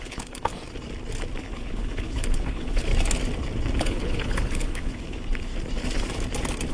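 Mountain bike riding down a rocky rock-garden section of trail: a continuous clatter of tyres and frame rattling over rocks and roots, with many sharp knocks over a steady low rumble.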